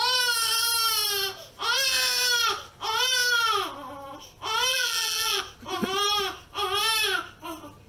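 A baby crying in a run of long wails of about a second each, every wail rising then falling in pitch, the last few shorter.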